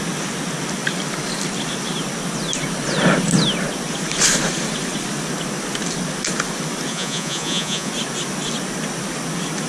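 Fishing rod and spinning reel being handled and cast: a few sharp clicks and two quick falling swishes near the middle, then faint ticking, over a faint steady hum of insects.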